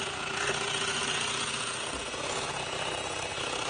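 Handheld electric mixer running steadily at speed, its beaters whipping heavy cream in a glass bowl, with a steady motor hum under the whirr.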